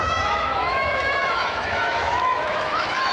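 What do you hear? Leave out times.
Gym sound of a basketball game in play: sneakers squeaking on the hardwood court and a basketball bouncing, over steady crowd chatter.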